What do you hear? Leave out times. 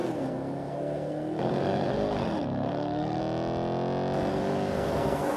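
Ford Mustang 5.0 V8 through a true dual cat-back exhaust, accelerating hard.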